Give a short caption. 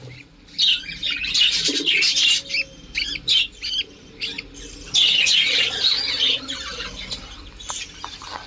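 Budgerigars chattering and squawking, a dense run of rapid high chirps that comes in stretches with brief lulls.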